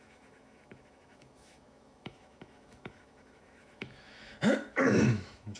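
A stylus tip ticking lightly on a tablet's glass screen as words are handwritten: a few sparse, faint taps. Near the end comes a loud cough-like vocal burst in two parts.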